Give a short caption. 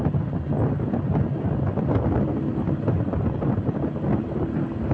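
Motorcycle engine running while the bike is ridden along a road, its pitch shifting a little as the throttle changes, with wind rushing over the microphone.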